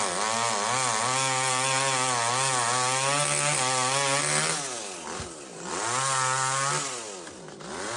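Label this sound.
chainsaw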